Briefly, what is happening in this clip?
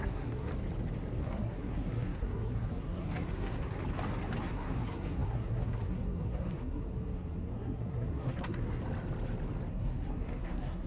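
Wind rumbling on the microphone over water lapping at the pier's rocks, with a few faint ticks scattered through.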